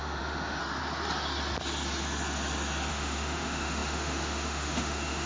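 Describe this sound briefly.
Tata Hitachi hydraulic crawler excavator's diesel engine running steadily under digging load, with a few sharp knocks.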